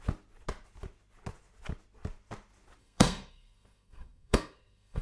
Basket Ball
basket, sport, basketball, ball